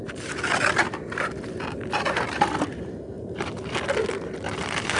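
Hand-cranked spiral ice auger scraping and crunching through ice, coming in uneven surges.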